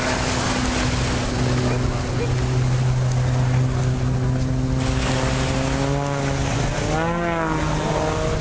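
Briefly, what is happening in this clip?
Aerobatic biplane's piston engine and propeller running loud and steady.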